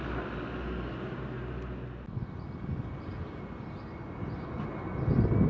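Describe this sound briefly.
Ilyushin Il-76MD's four Soloviev D-30KP turbofans on landing approach.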